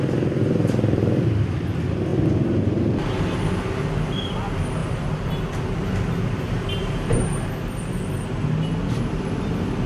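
Steady street traffic rumble with indistinct voices in the background; the ambience changes at a cut about two and a half seconds in.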